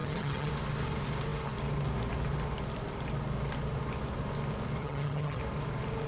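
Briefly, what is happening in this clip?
A steady machine hum and rumble, with a few light clicks of a metal ladle against the pot.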